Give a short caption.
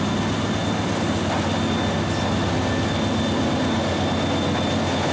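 A quieter diesel rumble from the yard.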